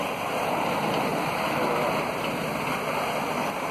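Steady rushing of a high-pressure water jet from a hydraulic mining hose blasting into a dirt bank.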